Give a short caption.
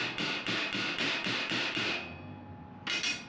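Hand hammer striking sheet metal, folding an edge over.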